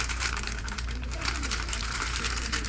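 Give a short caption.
Plastic poly shipping mailer rustling and crinkling as it is handled and turned over, over a steady low hum.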